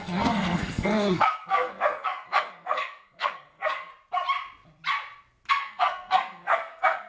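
Shetland sheepdogs at play: a loud, rough tangle of dog noise for nearly two seconds, then a rapid run of short, sharp barks, about three a second, which stops shortly before the end.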